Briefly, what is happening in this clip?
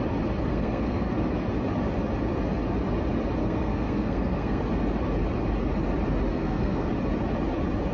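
Steady loud rumble of a car driving through a blizzard, heard from inside the car.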